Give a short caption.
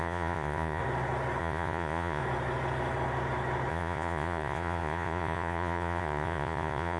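Heavy truck engine idling steadily: a low, even drone that does not change.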